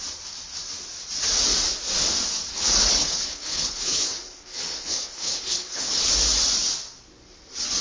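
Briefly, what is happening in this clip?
Repeated rubbing strokes of a painting tool being worked back and forth over a surface.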